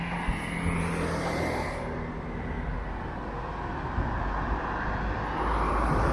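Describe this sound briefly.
Road traffic: two cars pass by.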